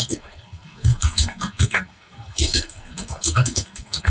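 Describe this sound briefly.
Typing on a computer keyboard: rapid keystrokes in three runs, with short pauses between them.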